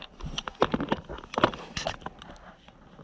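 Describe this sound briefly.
Handling noise from a camera being adjusted and repositioned close to the microphone.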